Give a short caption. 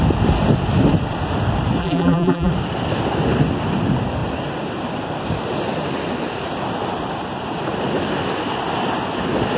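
Small Gulf of Mexico waves breaking and washing up onto a sandy beach.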